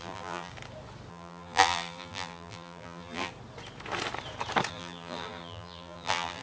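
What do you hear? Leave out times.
Bark-chip potting medium scooped with a plastic trowel and tipped into a clear plastic orchid pot.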